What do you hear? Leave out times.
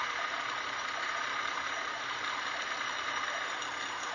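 A CNC milling machine's end mill cutting a metal plate: a steady cutting noise with a held whine. It grows louder.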